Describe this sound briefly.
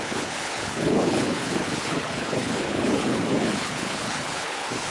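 Fast river rushing over rapids, a steady roar of water, with wind buffeting the microphone in irregular gusts.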